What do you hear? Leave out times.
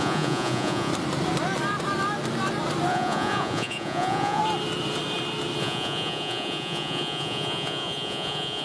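Many motorcycle engines running together alongside a horse-drawn tonga race, with men shouting and calling over them.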